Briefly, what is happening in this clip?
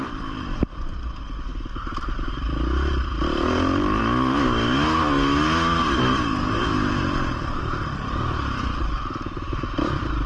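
2020 Husqvarna FC 350 four-stroke single-cylinder dirt bike engine revving up and down again and again under throttle on the trail.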